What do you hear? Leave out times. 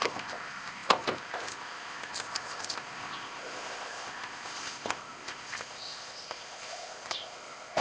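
Footsteps and scattered handling clicks and knocks as someone walks on a dirt yard.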